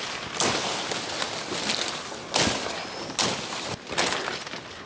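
Leafy plants rustling and scraping close by as they are cut back, with four louder swishes.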